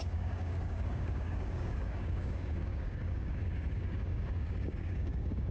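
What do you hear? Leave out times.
Steady road and engine rumble heard from inside a taxi's cabin as it drives along a highway.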